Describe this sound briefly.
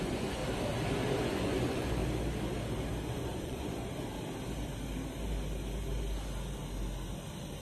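Richpeace RP-3A mattress tape edge machine running steadily, its sewing head stitching tape along the mattress edge, over a low machinery hum.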